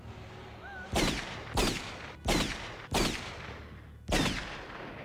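Five loud gunshots from the film's soundtrack, fired at uneven intervals over about three seconds, each one ringing out in a long fading echo.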